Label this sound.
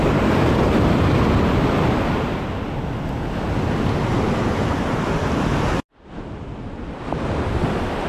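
ocean surf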